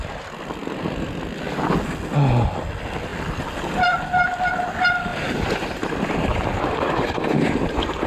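Fat bike rolling over packed snow, with a steady rush of tyre noise and wind on the microphone. About three and a half seconds in, the disc brake squeals, a high wavering tone held for about a second.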